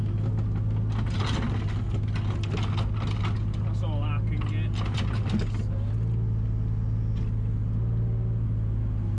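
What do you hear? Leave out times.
Diesel engine of a 3-tonne JCB mini excavator running steadily under hydraulic load, heard from inside the cab.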